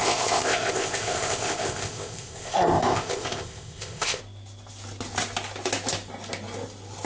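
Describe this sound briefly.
Paper microwave-popcorn bag crinkling and rustling as it is handled and torn open.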